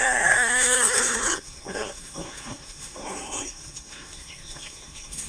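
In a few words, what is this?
animal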